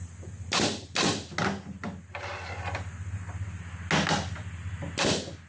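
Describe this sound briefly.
Loose wooden pieces knocking and clacking against the wooden frame as they are set into place by hand: about six sharp knocks at uneven intervals, over a low steady workshop hum.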